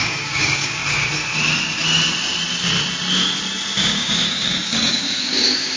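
Sport-fishing boat's engines revving up, with a whine that climbs steadily in pitch and a low engine hum rising with it, over the rush of churned water.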